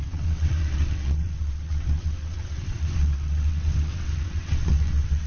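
Vehicle interior noise while driving slowly: a steady low rumble of engine and road, heard from inside the cabin.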